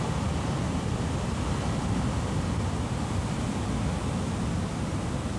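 Heavy ocean surf: a steady rush of churning white water.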